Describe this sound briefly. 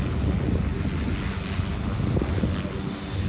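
Helicopter running on the ground with its rotor turning: a loud, steady low drone with a thin, steady high whine over it.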